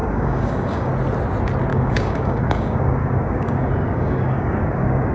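Distant low, steady diesel-engine hum over a faint background rumble, with a few faint clicks.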